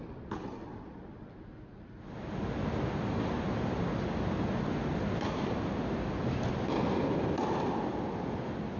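Tennis balls being struck by rackets and bouncing on an indoor hard court during a rally: a sharp pop just after the start, then three more in the second half. From about one and a half seconds in, a loud, even rushing noise swells up under the hits and fades out near the end.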